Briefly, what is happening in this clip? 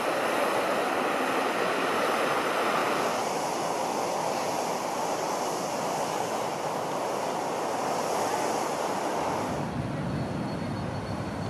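Spray from a fountain jet falling onto a lake, a steady rushing splash.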